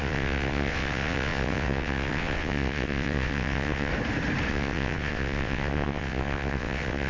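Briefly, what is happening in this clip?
A motor vehicle's engine running steadily under way.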